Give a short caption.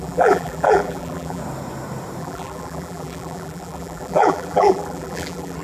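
Springer spaniel barking at vultures in the yard.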